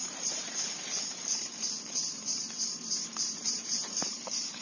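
Insects in the field chirring in a steady high-pitched chorus that pulses evenly, about four times a second.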